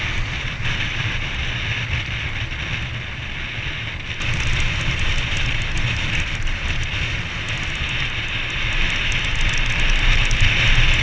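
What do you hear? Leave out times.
Wind rumbling on the microphone of a bike-mounted action camera.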